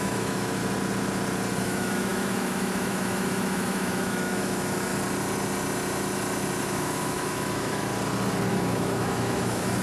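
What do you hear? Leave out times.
Detroit Diesel 6V-92 turbocharged two-stroke V6 diesel engine of a 300 kW standby generator set, running steadily.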